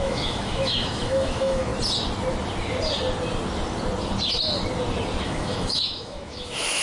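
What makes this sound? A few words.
birds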